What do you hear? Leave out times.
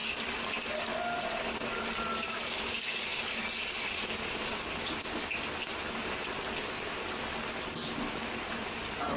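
Batter-coated marinated pork going into a wok of hot oil.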